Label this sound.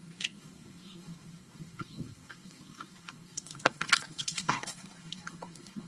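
plastic bottle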